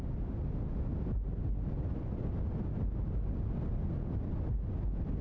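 Deep white noise: a loud, steady hiss heavy in the bass. Brief dips in pairs about every one and a half seconds give it a slow heartbeat rhythm.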